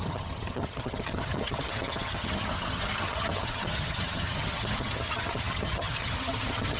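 Steady rain falling on grass and a muddy dirt path, with many sharp drop taps close by.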